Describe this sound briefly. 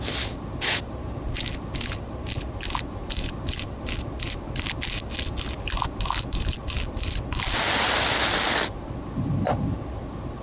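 Cosmetics being handled and worked by hand. Sharp clicks and taps come first.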